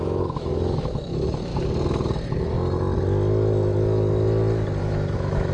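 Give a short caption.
Honda Motocompo's small two-stroke engine pulling away and riding along.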